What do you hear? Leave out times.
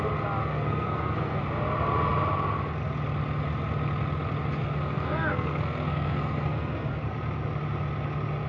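Diesel engines of two tractors, a Swaraj 855 and a Preet 6049, running hard as they pull against each other in a tug-of-war.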